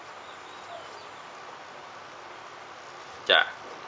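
Marker tip writing on a whiteboard, faint thin squeaks early on over a steady low hiss of room noise. A man says one short word near the end.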